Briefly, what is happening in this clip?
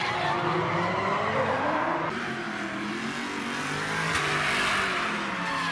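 Drift cars' engines revving up and down hard, several at once, over tyres squealing and skidding.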